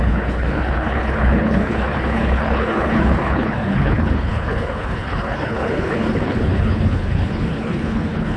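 DAF XF truck's diesel engine running at low revs while the lorry creeps forward, a steady low drone.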